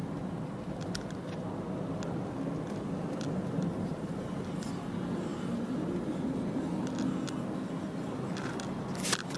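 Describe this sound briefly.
Steady road and engine noise inside a moving car's cabin at highway speed, a low even rumble with a few faint ticks.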